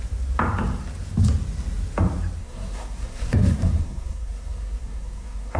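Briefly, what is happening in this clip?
Large clear plastic discs threaded with plastic rods being shifted about on a floor, knocking and clattering: five separate knocks with short rattling tails.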